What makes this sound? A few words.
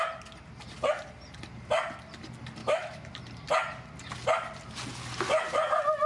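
puppy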